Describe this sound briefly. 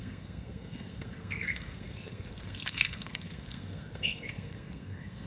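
Fish splashing and sloshing in shallow muddy water, with irregular sharp splashes. Short bird chirps come over it now and then.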